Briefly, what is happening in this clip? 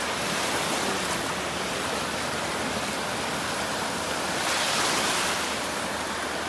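Sea waves breaking and washing up a sandy beach.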